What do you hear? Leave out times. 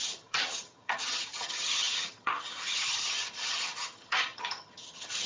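Soft pastel sticks scraping across cartridge paper on a wooden board, laying down a base coat in runs of quick strokes with short pauses. Sharp ticks come here and there as the stick strikes the paper.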